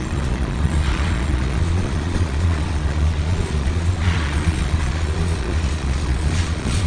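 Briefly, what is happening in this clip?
Freight cars of a BNSF mixed freight train rolling past close by: a steady low rumble of wheels on rail, with a few sharp clacks from the wheels.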